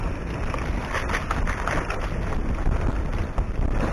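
Wind buffeting the microphone of a camera carried on a moving mountain bike, with a steady low rumble and many small knocks and rattles as the bike rolls over a rough dirt trail.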